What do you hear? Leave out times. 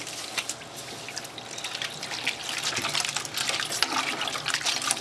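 Water running, with many small clicks throughout.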